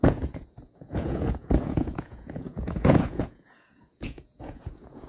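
Cardboard parcel box being torn open with a scooter key, the key scraping and ripping through the packing tape and flaps in a run of irregular rasping strokes. A short sharp click comes about four seconds in.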